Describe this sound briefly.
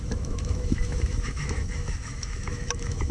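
Underwater sound of a freediver moving through the water: a low rumble of water rushing past the camera housing, with scattered clicks and crackles.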